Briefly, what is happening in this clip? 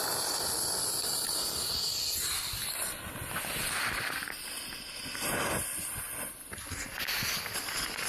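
Small ground strobe firework (Strobáč) going off: first a steady hiss as the fuse and charge burn.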